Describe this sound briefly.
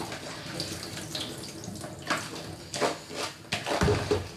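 Scattered clicks and knocks of kitchenware being handled.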